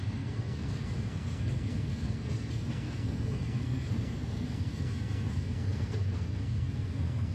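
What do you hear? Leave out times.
Freight train's gondola cars rolling past: a steady, loud rumble of steel wheels on rail, without a break.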